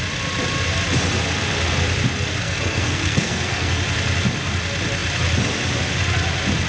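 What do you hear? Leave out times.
Engines of a column of police motorcycles running as they ride slowly past, a steady low rumble.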